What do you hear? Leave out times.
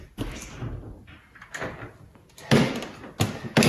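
A door opening, with a series of knocks and thumps that grow louder.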